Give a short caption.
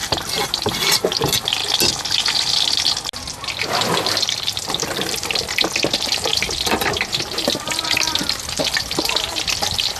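Whole fish frying in hot oil in a wok: a steady sizzle with many small crackling pops.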